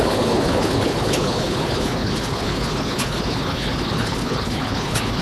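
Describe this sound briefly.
Steady low rushing rumble that eases slightly over the stretch, with faint scattered ticks in it.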